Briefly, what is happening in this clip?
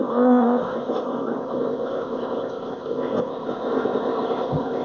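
Dense, steady buzzing of a honeybee colony on its exposed comb, many bees humming together.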